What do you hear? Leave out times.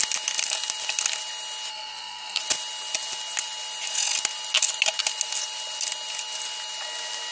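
Scattered light taps, clicks and rustles of paper and craft tools being handled on a desk: an acrylic stamp block pressed onto an envelope, and the paper envelope being folded.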